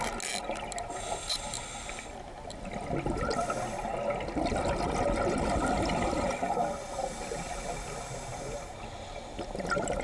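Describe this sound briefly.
Scuba diver breathing through a regulator underwater.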